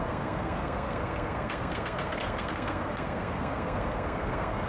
Jincheng Park, Tucheng Dist., New Taipei City - Bamboo forest
Bamboo forest, Traffic Sound
Zoom H4n +Rode NT4
19 December, 12:28